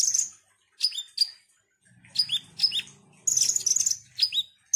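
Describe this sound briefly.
Male Van Hasselt's sunbird (kolibri ninja) singing: a long run of short, high, sharp chirps and twitters in quick clusters with brief gaps, some notes falling in pitch.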